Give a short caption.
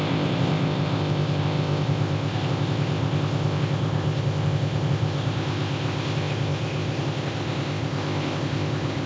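Cirrus light aircraft's piston engine and propeller droning steadily, heard from inside the cockpit, with a constant low hum and a hiss of air over it.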